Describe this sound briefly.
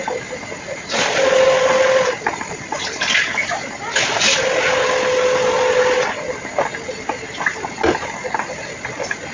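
Covered pan of food cooking on a gas hob.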